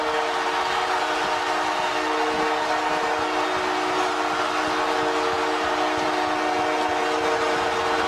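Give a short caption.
Arena goal horn sounding continuously, a steady multi-tone blast signalling a home-team goal, over a loud, sustained crowd cheer.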